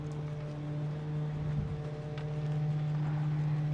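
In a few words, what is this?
garbage truck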